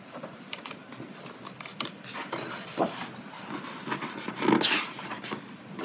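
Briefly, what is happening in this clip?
Medium-weight paper pages of a colouring book being turned and smoothed flat by hand.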